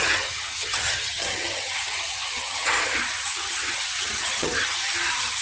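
Steady hiss with a few faint knocks.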